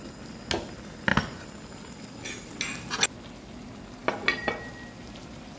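Cutlery and dishes clinking and knocking: about eight separate light strikes, the loudest about a second in, one ringing briefly a little past the middle.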